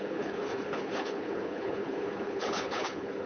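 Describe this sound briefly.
A paintbrush scratching in short strokes.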